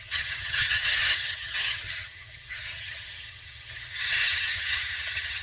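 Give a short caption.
Skis scraping and carving over packed snow.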